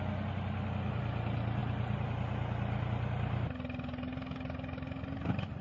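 Tractor engine running steadily. Its tone shifts to a different steady pitch about three and a half seconds in, and there is one sharp click near the end.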